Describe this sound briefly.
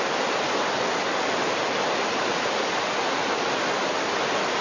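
Mountain creek rushing over boulders in whitewater rapids: a steady, even rush of water.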